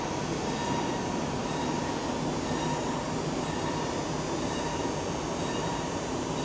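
Large KU101 CNC vertical turning lathe running: a steady, dense mechanical noise with a thin steady whine.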